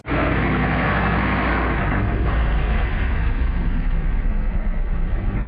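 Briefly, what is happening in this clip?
An all-motor fourth-generation Chevrolet Camaro's engine running loud close by as the car rolls past.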